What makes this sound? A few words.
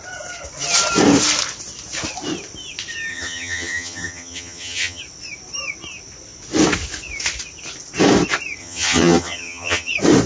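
chicken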